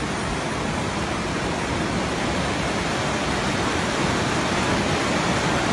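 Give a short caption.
Rushing floodwater: a steady, even rush of fast-flowing water with no let-up.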